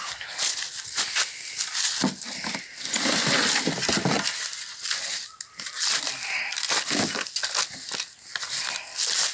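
A steel spade digging into grassy soil: the blade knocks and scrapes as it is driven in, and clods crunch and grass roots tear as the earth is levered over. The sharpest knock comes about two seconds in.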